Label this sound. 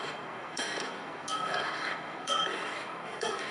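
spoon and bowl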